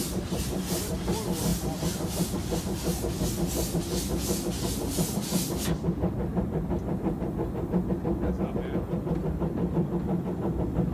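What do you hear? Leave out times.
Ride-on garden-railway steam locomotive working along.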